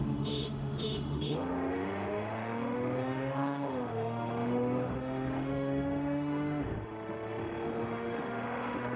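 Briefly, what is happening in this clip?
The 2007 Ford Mustang's 4.0-litre V6, fitted with shorty headers and a cold air intake, is accelerating hard from a roll, heard from inside the cabin.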